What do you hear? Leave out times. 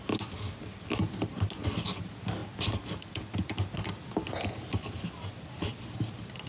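Irregular clicks, taps and scrapes of a phone being handled close to its microphone.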